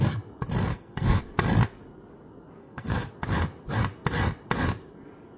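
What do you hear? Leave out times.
Hard, frozen lime rind being grated on a hand grater.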